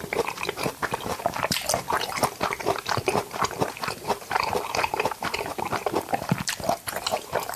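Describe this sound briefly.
Close-miked chewing and biting of jackfruit: a dense, unbroken run of small mouth clicks and smacks.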